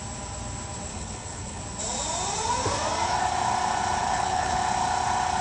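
Electric wood lathe starting up about one and a half seconds in: a whine rises in pitch for a second or so as the motor brings the wooden workpiece up to speed, then holds steady.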